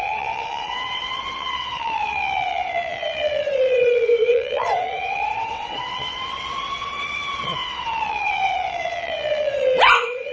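Emergency vehicle siren on a slow wail, its pitch rising and falling twice in cycles of about five seconds. A sharp click about nine and a half seconds in.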